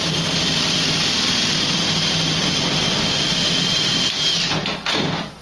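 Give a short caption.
Cordless drill driving a sheet-metal cutting attachment, slicing steadily through the sheet-steel side panel of a furnace cabinet: a continuous run with a steady high motor whine.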